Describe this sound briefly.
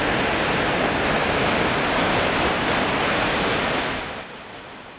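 Whitewater rapids rushing.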